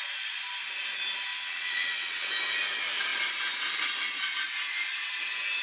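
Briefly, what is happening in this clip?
Steel wheels of a passing freight train's covered hopper cars rolling over the rails: a steady, grinding rush with thin high squealing tones running through it.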